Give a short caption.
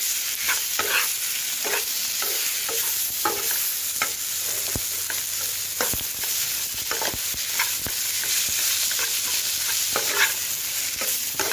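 Mashed elephant apple and potato paste being stirred and fried in oil in a non-stick kadai: a spatula scrapes and taps against the pan over a steady sizzle.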